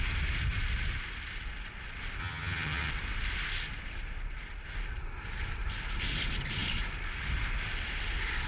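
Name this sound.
wind noise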